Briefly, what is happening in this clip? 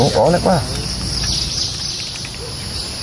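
Steady forest insect chirring with short high bird calls.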